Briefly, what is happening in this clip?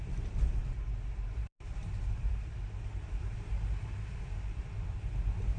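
Car heard from inside the cabin while driving through a narrow rock tunnel: a steady low rumble of engine and tyres.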